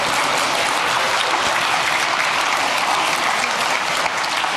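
Audience applauding: many hands clapping together in a large hall, keeping up a steady, loud ovation.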